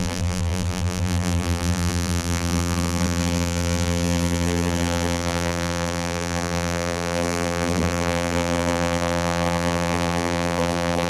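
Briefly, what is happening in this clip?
Vanden Plas Princess 4-Litre R's Rolls-Royce 3.9-litre straight-six being started: a brief crank.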